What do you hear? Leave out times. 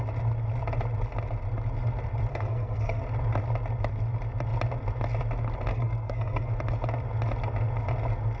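Bicycle rolling over a brick-paved street, heard through a seat-post-mounted action camera: a steady low rumble with frequent small irregular clacks and rattles from the pavers and the mount.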